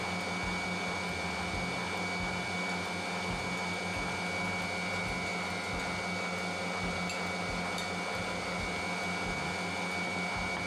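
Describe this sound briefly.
Electric stand mixer running steadily at speed, whisking egg whites and sugar into meringue: an even motor hum with a steady high whine.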